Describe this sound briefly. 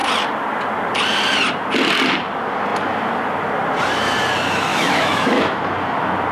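Power drill driving screws through a window's nailing flange and the rigid foam buck into the framing.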